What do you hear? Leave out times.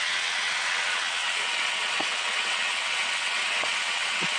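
Numatic Henry cylinder vacuum cleaner running steadily, its airflow giving a loud, even hiss.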